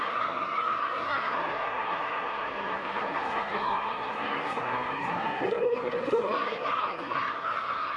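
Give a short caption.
Football players and sideline spectators shouting and cheering together, many overlapping voices with long held shouts.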